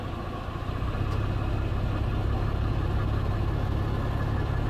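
Car driving on a gravel road, heard from inside: a steady low rumble that grows louder about a second in.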